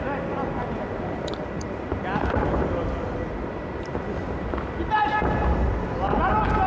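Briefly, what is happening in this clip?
Broadcast arena sound from a taekwondo match.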